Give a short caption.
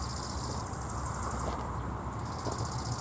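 An AŽD 71 level-crossing warning bell rings steadily while the crossing is closed for an approaching train.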